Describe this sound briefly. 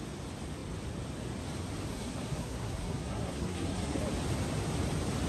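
Whitewater river rapids rushing over boulders: a steady roar of water that grows gradually louder.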